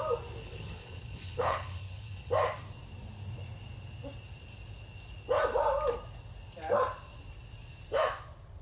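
A dog barking in short single barks, about seven of them at uneven intervals.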